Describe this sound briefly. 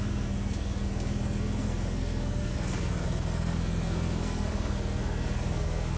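Jeep Wrangler engine running steadily while the Jeep drives on an off-road trail.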